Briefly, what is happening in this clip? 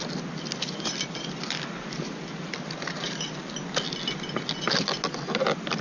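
Metal climbing hardware, carabiners and trad gear on a rack, clinking and jingling in scattered light clicks.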